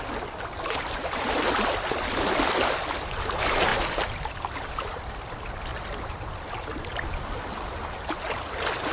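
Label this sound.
water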